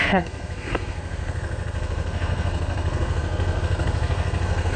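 Honda VTR250's 250 cc V-twin engine idling steadily. A brief vocal exclamation comes right at the start, and a single click follows about a second in.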